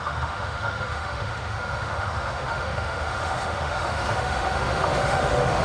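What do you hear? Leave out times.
ALCO WDM-3A diesel locomotive running as it hauls a passenger train closer, its engine drone growing steadily louder, with brief high wheel squeals coming and going as the train takes the curve.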